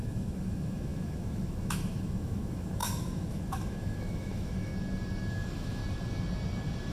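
Boeing 717 taxiing at a distance: a steady low rumble from its Rolls-Royce BR715 turbofans, with a faint high whine coming in about halfway through. A few sharp clicks sound around one and a half and two and a half seconds in.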